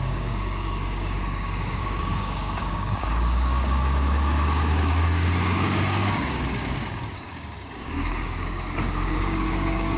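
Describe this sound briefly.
Iveco Acco side-loader garbage truck running at the kerb.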